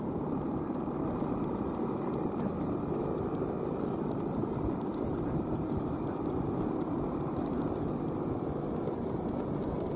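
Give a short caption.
Steady wind noise buffeting the microphone, a low, even rumble with faint voices underneath.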